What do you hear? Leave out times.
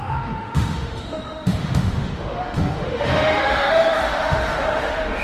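Volleyball rally in an echoing sports hall: the ball knocked about by hands and hitting the floor, players calling out, and a couple of short high squeaks.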